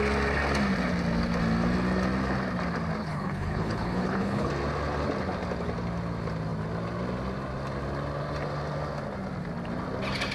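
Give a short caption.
Small quad bike engines running around a track, their pitch rising and falling as the throttle is opened and eased off.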